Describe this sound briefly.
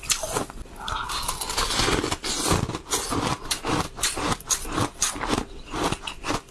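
Close-miked biting and chewing of compacted shaved-ice chunks: a rapid, continuous run of crisp crunches and crackles.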